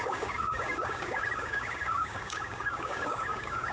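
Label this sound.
fishing reel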